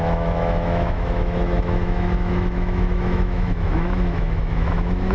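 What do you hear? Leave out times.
The stock 1ZZ 1.8-litre four-cylinder engine of a 2000 Toyota MR2 Spyder, heard from inside the cabin under way, with a steady road and wind rumble underneath.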